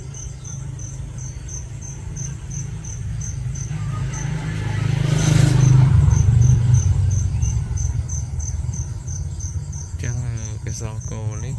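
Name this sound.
insect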